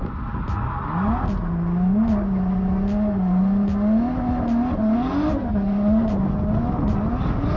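Toyota Chaser JZX90's engine revving hard through a drift, heard from inside the cabin, its pitch rising and falling again and again as the throttle is worked.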